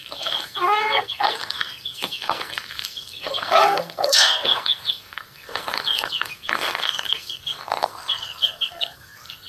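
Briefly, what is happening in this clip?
Chickens clucking, with half-grown chicks peeping in short, high chirps again and again throughout.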